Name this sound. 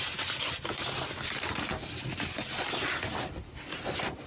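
handling noise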